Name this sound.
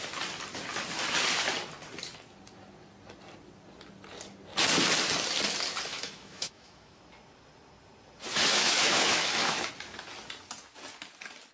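paper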